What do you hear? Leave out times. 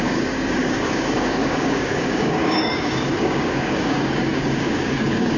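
Sendai Subway Tozai Line 2000 series linear-motor train running at speed through the tunnel between stations, heard from inside the car.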